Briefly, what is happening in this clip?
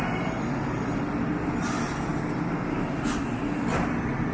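Kinki Sharyo SLRV light rail train pulling into a station and slowing to a stop.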